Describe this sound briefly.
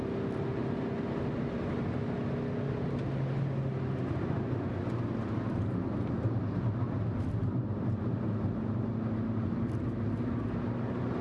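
Car engine heard from inside the cabin while driven at speed on a race circuit.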